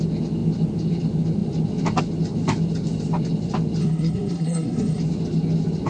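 Steady low room hum with a few faint, light clicks scattered through it.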